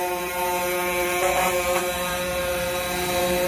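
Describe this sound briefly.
Semi-truck air horn held in one long steady blast.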